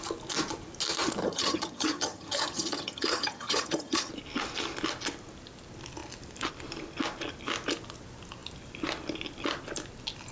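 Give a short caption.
Close-miked eating of spicy kimchi and ramen.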